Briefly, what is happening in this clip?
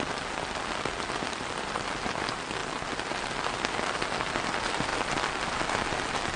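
Steady rain falling on a clear plastic umbrella canopy: a dense, even hiss of many drops with no let-up.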